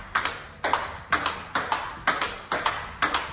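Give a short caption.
Table tennis backhand short rally.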